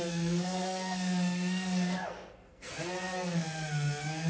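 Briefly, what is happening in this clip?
Electric power sander running with a hiss of abrasive on the part, its motor pitch wavering a little.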